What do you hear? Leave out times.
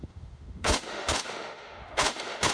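AR-15-style rifle firing nine shots.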